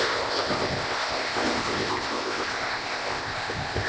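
Steady rushing outdoor noise by a river, with faint murmuring voices beneath it.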